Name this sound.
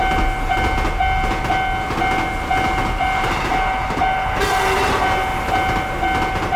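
train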